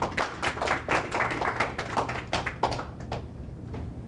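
Brief applause from a small audience: separate hand claps that can be told apart, thinning out and stopping a little over three seconds in.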